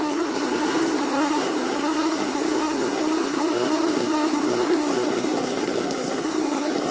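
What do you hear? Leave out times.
Vehicle engine and road noise while cruising, a steady drone whose pitch drifts slightly.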